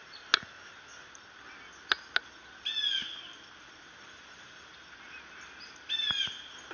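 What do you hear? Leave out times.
Birds calling.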